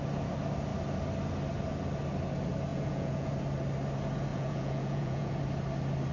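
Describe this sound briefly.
Light aircraft's piston engine and propeller droning steadily, heard from inside the cabin.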